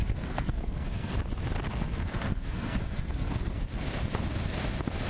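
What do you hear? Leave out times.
Storm wind buffeting the microphone with heavy, unbroken noise, over heavy storm surf breaking and washing around the pier pilings.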